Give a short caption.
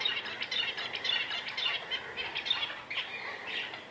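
Caged budgerigars and finches chattering and warbling: a continuous, busy twitter of many short, quick calls that swells and eases in loudness.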